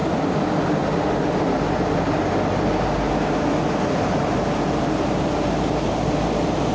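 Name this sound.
engine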